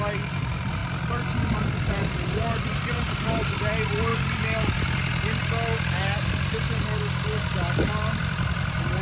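BMW S1000XR's inline-four engine idling steadily.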